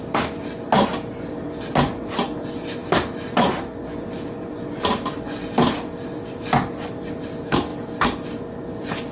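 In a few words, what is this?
rattan ring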